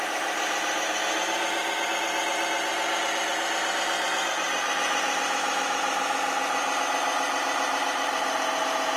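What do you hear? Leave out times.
Engine sound of radio-controlled construction truck models running steadily.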